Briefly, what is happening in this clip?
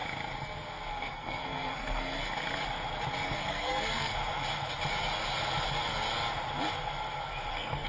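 Dirt bike engine running under way, its pitch rising and falling repeatedly as the throttle opens and closes.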